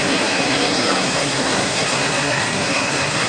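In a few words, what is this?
freight train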